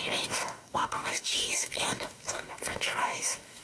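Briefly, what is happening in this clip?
A woman whispering close to the microphone, breathy and unvoiced, in short phrases with pauses between them.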